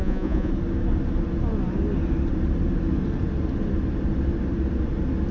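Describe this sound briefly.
Steady low rumble of an airliner's engines and airflow, heard from inside the passenger cabin as the plane taxis toward the runway.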